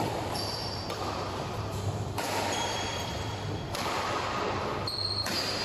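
Badminton rally in a large, echoing hall: rackets striking the shuttlecock and sports shoes squeaking briefly on the court floor, over a steady low hum.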